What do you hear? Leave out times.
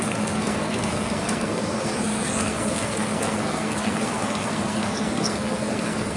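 Water trickling steadily, over a constant low hum.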